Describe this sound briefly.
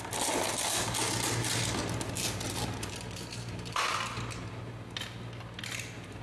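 Marbles clicking and clattering against one another as they are handled and set down in a row on a wooden track.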